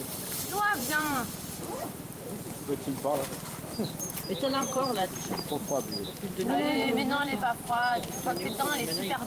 People at the beach of a small lake in Luberon.
Motte d'Aigues (La), France